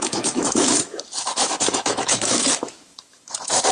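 Knife sawing through the crisp, flaky baked pastry of an apple strudel on a wooden cutting board, the thin layers crackling and crunching. The crackling comes in three runs, with short pauses about a second in and about three seconds in.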